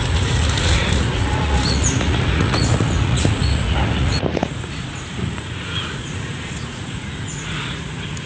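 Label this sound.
ambience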